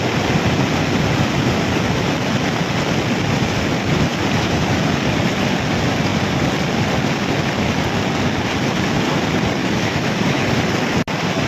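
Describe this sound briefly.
Fast, muddy floodwater rushing in a flash flood, a steady noise of water.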